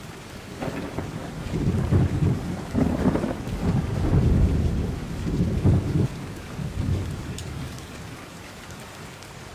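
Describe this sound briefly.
Thunderstorm.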